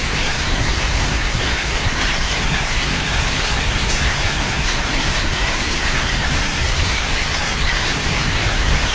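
Steady rain falling, an even hiss with scattered drop sounds.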